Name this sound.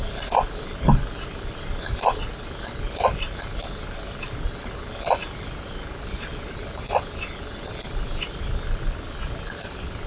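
computer mouse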